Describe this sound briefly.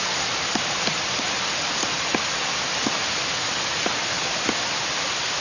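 Steady rushing hiss of flowing stream water.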